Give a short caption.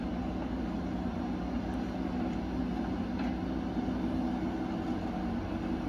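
Diesel engines of backhoe loaders, among them a JCB 3DX, running under digging and loading work as a steady drone.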